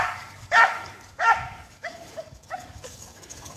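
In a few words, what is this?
dog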